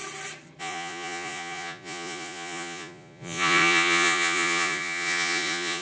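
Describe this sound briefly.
Bandsaw running and cutting through a screwdriver's resin handle: a hiss of the blade cutting the plastic over the steady hum of the motor.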